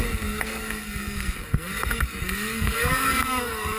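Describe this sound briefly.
Ski-Doo snowmobile engine running through deep powder, its pitch rising and falling as the throttle is worked, with scattered sharp knocks and thumps throughout.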